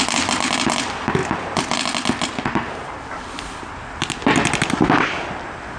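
Paintball markers firing rapid strings of shots, about ten a second, in three bursts; the last burst, about four seconds in, is the loudest.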